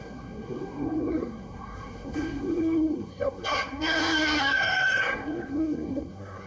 Via 1° Maggio, Bernate VA, Italia - Galli, galline e piccioni in concerto
11 December, ~15:00